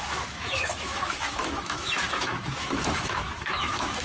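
Goat hooves knocking and clattering irregularly on a slatted wooden pen floor, with soft cooing in the background.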